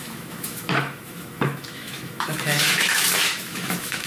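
Tarot cards being shuffled by hand: cards slapping and riffling, with two sharp taps about a second in and a longer rush of shuffling around three seconds in.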